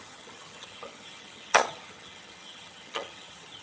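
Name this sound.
hand tools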